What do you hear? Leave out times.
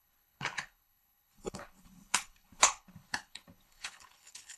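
Kraft cardstock being handled, folded and creased with a bone folder: a scattered series of sharp paper snaps and taps.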